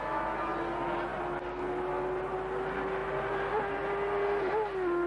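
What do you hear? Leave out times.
Racing sidecar outfit's motorcycle engine running hard at a steady high pitch.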